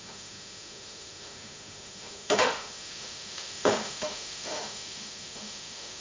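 Sliced vegetables and ground spices sizzling in hot oil in a nonstick frying pan. About two and a half seconds in, a spatula starts stirring them, knocking sharply against the pan twice and then scraping and clicking.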